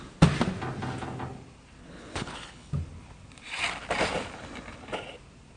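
Handling noise in a small shop: a few sharp knocks and clatters, with a short rustle about three and a half seconds in, as the engine's oily dipstick is carried over and laid on a shop towel.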